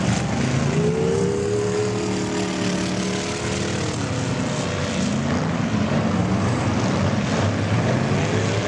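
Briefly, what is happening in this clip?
Several demo cross race cars' engines running and revving as the pack laps the track, a loud, continuous din in which engine pitches rise and fall over and over.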